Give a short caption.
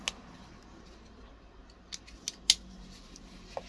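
Black plastic wrapping on a parcel being handled and cut open with a knife: crinkling and tearing plastic. It goes in two spells.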